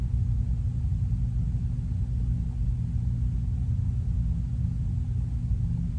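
Steady low rumble with a faint hiss above it, unchanging throughout: background room noise.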